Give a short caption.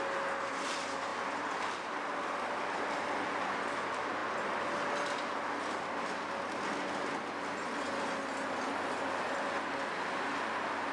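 Caterpillar 385B long-front demolition excavator working under load: its 3456 diesel engine and hydraulics run steadily with a constant whine. The demolition jaws crunch through concrete, and broken concrete falls.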